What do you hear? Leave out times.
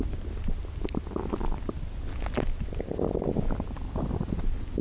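Empty stomach gurgling and rumbling from hunger after a 22-hour fast.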